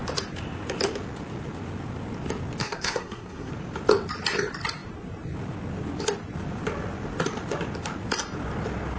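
String winder turning the tuning pegs of an Enya ukulele to slacken its strings: irregular clicks and clatter of the winder on the pegs and tuners, with a little string ringing.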